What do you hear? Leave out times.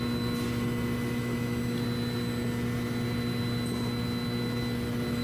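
Steady low electrical mains hum, with a few faint taps.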